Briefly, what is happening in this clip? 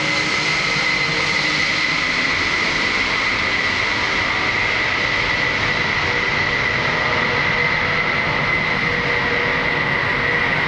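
Lockheed C-5 Galaxy's four General Electric TF39 turbofans at takeoff power: a screaming high-pitched whine over a steady roar as the aircraft rolls, lifts off and climbs away.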